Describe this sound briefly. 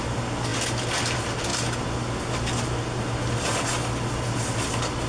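Sparse rustles and light taps as paper scraps are handled and moved around, over a steady low hum.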